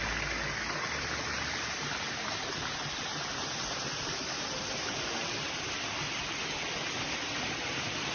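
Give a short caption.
A woodland stream running, a steady rushing of water.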